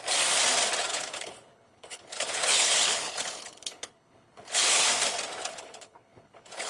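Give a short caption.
Brother KH970 knitting machine's lace carriage pushed back and forth along the metal needle bed to transfer stitches for a lace pattern.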